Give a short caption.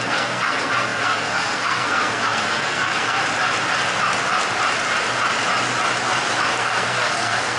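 Several model trains running at once on the layout's track: a steady whirring hiss with a fast, even clatter of wheels over rail joints.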